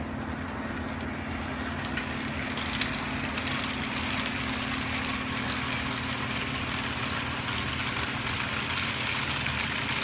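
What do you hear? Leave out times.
HO-scale model freight train of hopper cars rolling past: a continuous rattling rumble of small wheels on the track.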